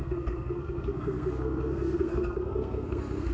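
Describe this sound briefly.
A car engine idling: a steady, even low rumble that does not change.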